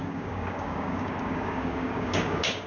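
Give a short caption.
Willow rods rustling and scraping as they are worked through the stakes of a basket.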